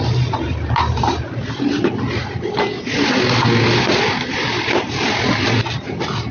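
Hands mixing crumbly maida and oil dough with water in a steel bowl: soft rubbing and scraping of the dough, with a few sharp clinks against the steel about a second in and again around four and five seconds in.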